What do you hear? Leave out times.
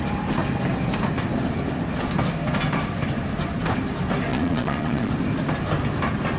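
Train running along the track.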